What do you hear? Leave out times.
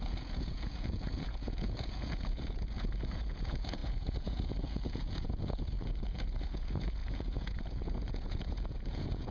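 Mountain bike rolling fast down rough grassy singletrack: wind buffeting the bike-mounted camera's microphone over tyre rumble, with frequent short knocks and rattles from the bike over bumps.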